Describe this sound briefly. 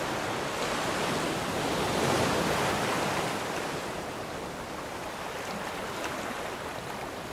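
Ocean surf breaking and washing up a sandy beach.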